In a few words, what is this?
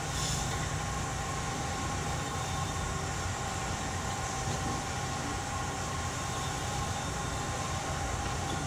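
machinery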